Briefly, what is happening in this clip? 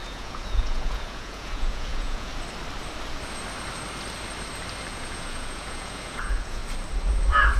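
Egg curry simmering in an iron kadai over a wood fire, a steady bubbling hiss.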